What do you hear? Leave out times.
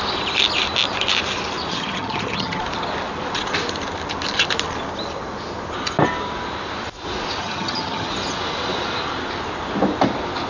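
Birds chirping over quiet outdoor ambience, with a few sharp clicks and scrapes of a kitchen knife peeling garlic cloves.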